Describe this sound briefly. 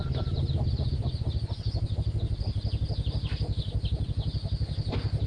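Chicks peeping rapidly and without a break.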